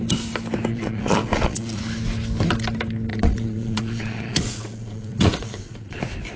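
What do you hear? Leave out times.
Plastic push-pin clips being pried out of a car's plastic underbody skid plate with a flat-blade screwdriver: irregular sharp plastic clicks and snaps, a dozen or so scattered through, over a steady low hum.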